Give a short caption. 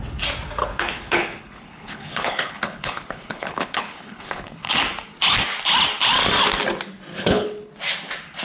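Power tool running in many short bursts, with a few sharp clicks in between, undoing the bolts that hold the air-conditioning compressor to the engine block.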